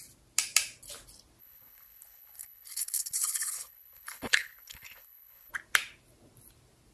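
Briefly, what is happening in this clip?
Small plastic toy-shaped containers of sequins, glitter and slime being handled: sharp plastic clicks and taps, and a few short rustling bursts of loose sequins and glitter.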